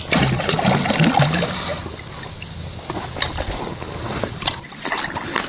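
Water sloshing and lapping, with scattered light clicks and knocks.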